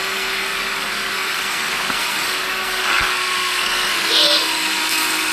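Small electric motor whirring steadily. Its pitch steps down and back up a few times, with brief high chirps about four seconds in.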